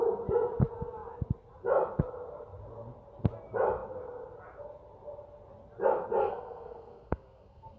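Distant gunshots, single sharp cracks a second or more apart, mixed with dogs barking in short bursts between them.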